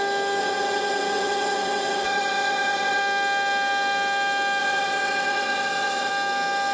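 CNC 6040 router running, its spindle and end mill cutting EVA foam: a steady, high whine of several tones over a hiss, the pitch pattern changing slightly about two seconds in.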